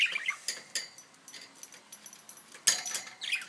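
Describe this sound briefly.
Four-month-old budgerigar in its wire cage: irregular clicks and taps as it moves on the perches and toys.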